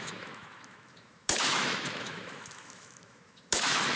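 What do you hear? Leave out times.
12-gauge Mossberg 500 pump shotgun firing slugs.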